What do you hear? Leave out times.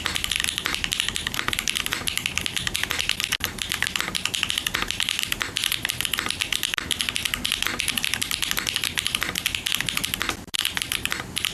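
Custom mechanical keyboard (CKW 80 with a carbon-fibre plate, lubed SWK F3 switches and Domikey Hush keycaps, built without foam) being typed on. A few single keystrokes come first.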